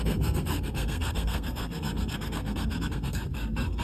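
Paper blending stump rubbing charcoal and graphite shading into drawing paper in quick, even back-and-forth strokes, several a second.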